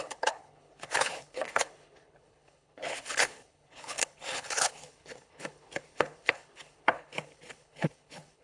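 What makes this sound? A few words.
frost scraping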